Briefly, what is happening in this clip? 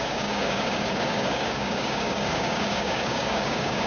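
Heavy rain falling on a campervan's roof and windows, heard from inside: a dense, steady rush with no breaks.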